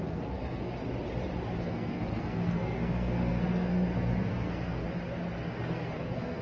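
Street noise with a motor vehicle's engine running close by. Its low hum swells about three seconds in and eases off a second or so later.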